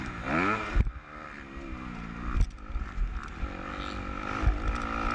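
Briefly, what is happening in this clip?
250cc motocross bike engine being raced, its pitch repeatedly climbing under throttle and dropping at shifts and corners, with wind buffeting and thumps on the helmet-mounted microphone.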